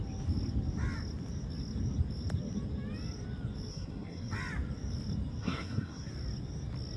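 Cricket chirping in a steady, even rhythm about three times a second, with short bird calls several times over a low rumble of background noise.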